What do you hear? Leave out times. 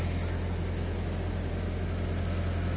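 Yanmar combine harvester's diesel engine running steadily: a loud, even, low drone.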